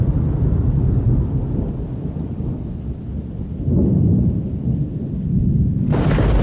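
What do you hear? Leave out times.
Loud, low rumbling and rushing noise of small fish and water spilling from a hauled trawl net's codend onto a wooden deck.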